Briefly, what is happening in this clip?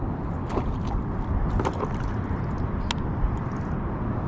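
Wind rumbling on the microphone over water lapping close by, with a few light, sharp clicks during the lure retrieve.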